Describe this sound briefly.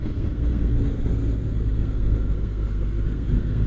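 BMW R1250 GS boxer-twin engine pulling hard under way, its pitch rising in several sweeps and dropping back between gear changes, over a steady rush of wind and road noise.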